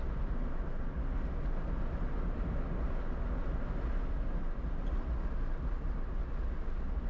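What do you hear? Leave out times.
Steady low road and engine rumble inside a Suzuki Alto's cabin at highway speed.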